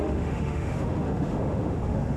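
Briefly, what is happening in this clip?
Motor scooter riding over a brick-paved road, heard mostly as steady wind buffeting on the microphone with tyre and motor noise beneath.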